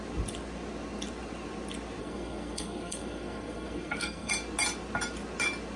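Metal cutlery clinking and scraping against a ceramic plate. There are a few light taps at first, then a quick run of clinks near the end.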